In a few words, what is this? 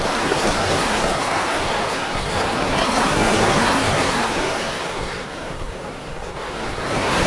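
ocean waves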